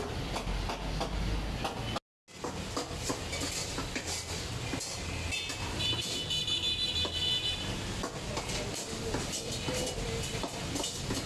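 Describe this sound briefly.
Busy karahi kitchen: mutton and tomatoes sizzling in steel woks over gas burners, with a metal ladle and skimmer scraping and clattering against the wok.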